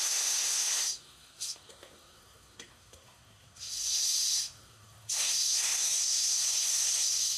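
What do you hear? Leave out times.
Propane vapour hissing out of a 1 lb propane cylinder's relief valve held open with forceps.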